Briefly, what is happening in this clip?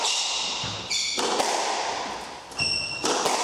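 Squash rally: the ball cracking off rackets and the court walls in a steady run of sharp hits, with short high squeaks of sneakers on the hardwood floor, all echoing in the enclosed court.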